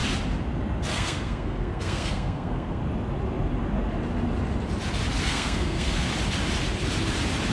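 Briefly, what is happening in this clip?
Water from a Space Printer water clock's nozzle bar falling as lines of droplets and splashing into its basin.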